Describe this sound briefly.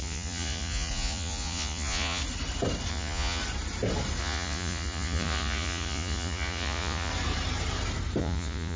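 Hammer blows on the sheet-steel bodywork of a truck cab: a few separate knocks over a steady low hum.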